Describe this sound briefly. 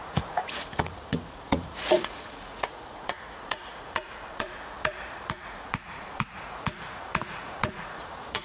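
Hatchet chopping green wood on a log chopping block, shaping pointed stakes.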